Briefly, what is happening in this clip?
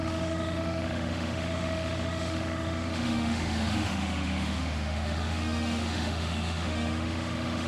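Lebanon silage processor running in standing corn, chopping stalks and blowing silage through its spout into a wagon.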